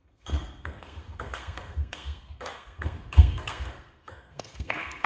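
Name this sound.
table tennis ball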